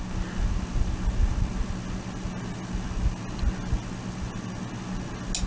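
Small 12 V LED case fan running with a steady low hum under a thermostat's control. Near the end a single sharp click comes as the thermostat reaches its 20-degree set point and switches the fan off.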